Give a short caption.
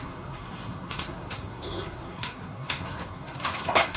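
Metal hardware and hand tools clinking and knocking as ceiling fan blades are fitted, in irregular, scattered taps, a few with a short metallic ring.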